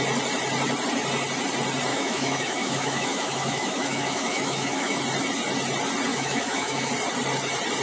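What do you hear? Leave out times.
Large vertical band sawmill running steadily and sawing bengkirai hardwood logs into boards.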